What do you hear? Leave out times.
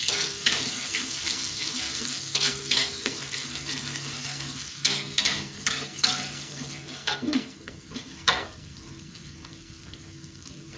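Oil sizzling in a metal wok, with a spatula clicking and scraping against the pan.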